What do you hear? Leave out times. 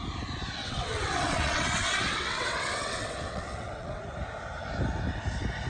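Xicoy turbine of a CARF Rebel model jet making a low pass.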